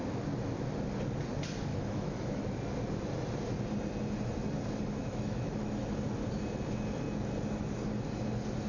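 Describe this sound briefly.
Steady, loud industrial din of steel-mill plant around a vessel of molten steel.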